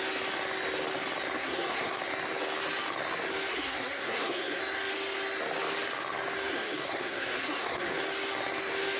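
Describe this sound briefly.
Black+Decker electric hand mixer running steadily, its beaters whirring through thick cake batter.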